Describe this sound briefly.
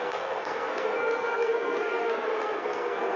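Football crowd cheering a goal: a loud, steady roar of voices.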